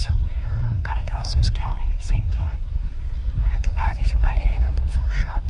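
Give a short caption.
A man whispering.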